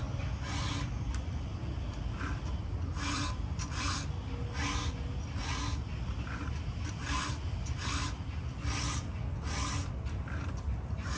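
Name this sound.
file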